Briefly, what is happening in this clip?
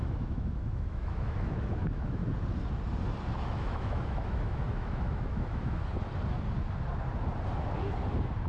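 Heavy rain with wind buffeting the microphone: a steady hiss over a constant low rumble, the hiss swelling and easing a little.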